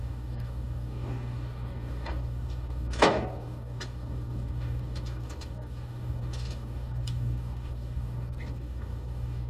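Steady low drone of an engine-driven Miller welding machine running, with a few faint clicks and one sharp, loud knock about two and a half seconds in.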